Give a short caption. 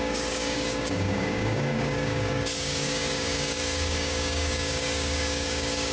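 Gravity-feed spray gun hissing as it sprays clear coat onto a motorcycle fairing, the trigger let go briefly a few times.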